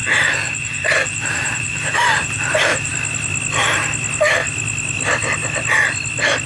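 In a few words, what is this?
woman gasping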